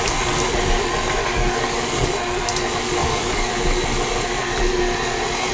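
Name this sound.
stand mixer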